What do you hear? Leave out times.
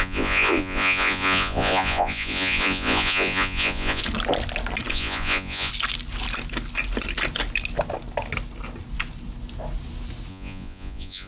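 Close-miked chewing with wet, sticky mouth sounds.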